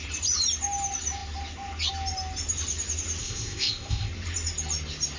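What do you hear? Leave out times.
Male red siskin singing: quick twittering with high trills and short downward chirps, in bursts throughout.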